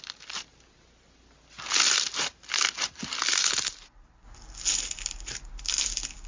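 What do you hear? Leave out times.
Slime being squeezed and stretched by hand, making dense crackling and popping.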